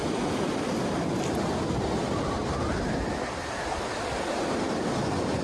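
Pacific Ocean surf breaking on the beach: a steady rush of noise that eases slightly about three seconds in.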